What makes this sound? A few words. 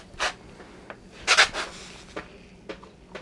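soldering work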